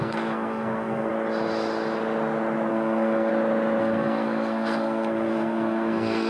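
Level crossing audible warning alarm sounding continuously as a steady tone while the red road lights flash, warning road users that a train is approaching.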